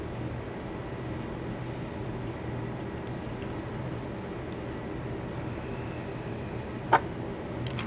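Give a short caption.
A few short, light clicks and taps from handling the solvent applicator and gauze.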